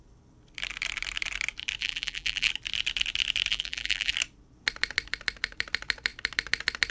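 Mechanical keyboard typing on a Midway 60 with lubed L&F Holy Panda tactile switches, a polycarbonate plate and GMK keycaps. Fast, busy typing for nearly four seconds, then after a short pause a quicker, evenly spaced run of key strikes for about two seconds.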